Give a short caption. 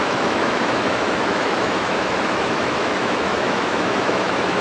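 Steady, even background hiss with no change and no distinct events.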